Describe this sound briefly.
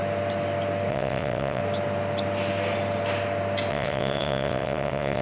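Steady electrical hum of running lab equipment.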